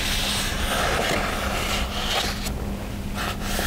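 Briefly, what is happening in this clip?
Soft rustling and brushing of book pages as fingers slide over the paper and lift and turn a page, with a few light, crisp paper crackles, over a faint steady hum.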